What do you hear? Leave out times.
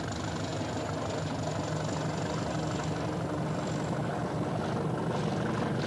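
Diesel-electric multiple unit train running past.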